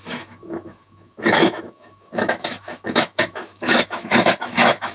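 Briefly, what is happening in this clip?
Dressmaking shears cutting through organza fabric.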